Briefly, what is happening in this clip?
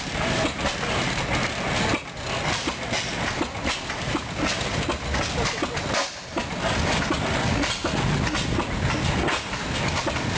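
Antique stationary gas engines running, with a steady mechanical clatter made up of many short knocks and chuffs.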